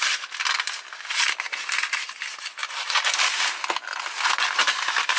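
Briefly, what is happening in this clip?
Cardboard MRE carton being picked up and handled, rustling and scraping with small crinkles.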